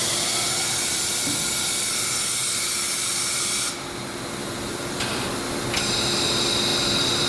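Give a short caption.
Hwacheon D2-5AX five-axis machining centre with its 8-station automatic workpiece changer in operation.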